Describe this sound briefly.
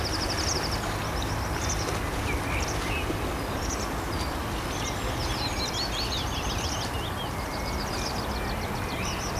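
Small birds chirping and singing in short trills over a steady rushing background.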